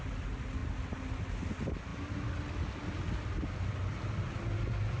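Motorboat under way at towing speed: a steady low engine rumble mixed with the rush of the churning wake, with wind buffeting the microphone. The rumble grows a little stronger toward the end.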